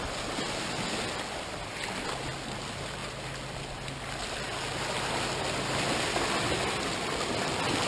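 Sea waves washing over rocks at the shoreline: a steady rush of surf that swells louder in the last few seconds.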